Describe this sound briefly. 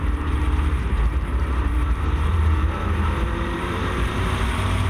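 Camaro street stock race car's engine at racing speed, heard from on board, its note climbing under throttle and dropping off for each corner, over and over lap after lap.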